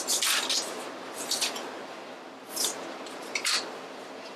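Several short, hissy rustles and scrapes at uneven intervals, the loudest at the start and about three and a half seconds in: puppets and the draped blanket being handled.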